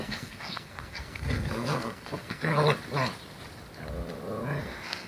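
Seven-week-old kelpie-cross puppies growling at each other while play-fighting and wrestling, in a run of short bursts with the loudest about two and a half seconds in.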